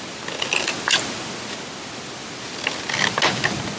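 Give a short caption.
Scissors cutting into folded copy paper in short, separate snips with pauses between them.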